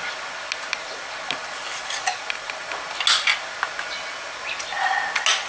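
Plastic toy kitchen pieces being handled and set down: about ten light, irregularly spaced clicks and knocks, the sharpest about three seconds in.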